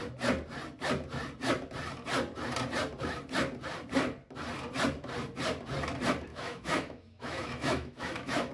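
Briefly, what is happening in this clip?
Handsaw cutting through wood with quick, even back-and-forth rasping strokes, stopping briefly a few times before sawing on.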